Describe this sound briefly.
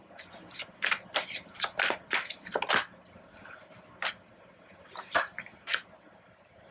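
A deck of tarot cards being shuffled by hand: quick, irregular runs of crisp clicks and snaps as the cards slide against each other, broken by a few short pauses.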